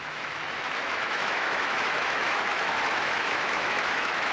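Arena audience applauding: a dense, steady patter of many hands clapping, growing a little louder over the first second or two.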